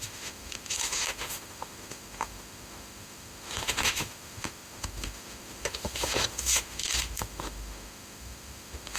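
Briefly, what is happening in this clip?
Stiff, glossy photobook pages being turned by hand.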